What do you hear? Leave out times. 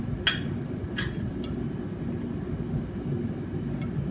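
A few light clicks of a stainless steel jigger and a glass liqueur bottle against a steel cocktail shaker while a measure is poured.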